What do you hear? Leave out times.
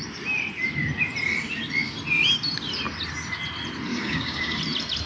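Songbirds singing and chirping: many short whistles rising and falling, over a faint steady background.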